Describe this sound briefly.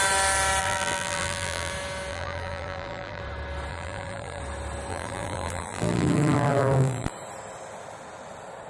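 Model airplane making two fast low passes.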